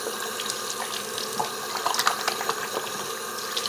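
Water running from a tap into a sink: a steady hiss of flowing water with small splashes and drips.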